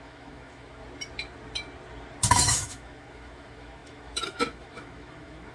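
Glass jar of olives clinking against a glass mixing bowl a few times, with one louder half-second clatter about two and a half seconds in.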